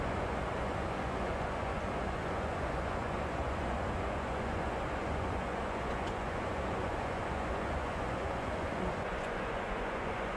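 Steady rushing air noise on the flight deck of an Airbus A340 in cruise flight: airflow over the cockpit and its ventilation, unchanging throughout.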